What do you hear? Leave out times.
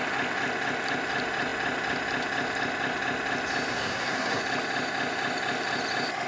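Steady mechanical whirring from an RC semi truck, its smoke kit running, over running creek water. The sound shifts abruptly several times.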